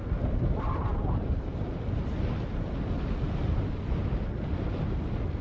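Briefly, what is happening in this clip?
Steady wind noise on the microphone of an electric unicycle riding a dirt track at about 20–27 km/h, with a low rumble from rolling over the ground.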